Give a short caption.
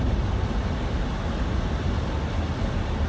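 Steady road noise inside a moving car's cabin: a low rumble of tyres and engine with an even hiss above it.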